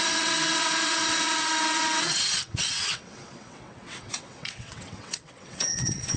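Two Makita 18V cordless hammer driver-drills (BHP458 and BHP459) drilling into a concrete block together with a steady whine, stopping about two and a half seconds in after a short extra burst. Then scattered clicks and a brief whir as the bits are handled in the keyless chucks.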